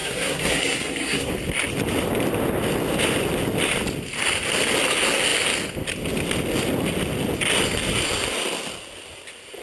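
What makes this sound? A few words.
wind noise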